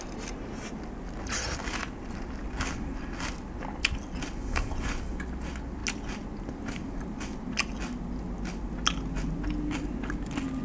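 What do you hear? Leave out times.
Close-miked chewing and crunching of food, a steady run of small irregular crackles and clicks from the bites.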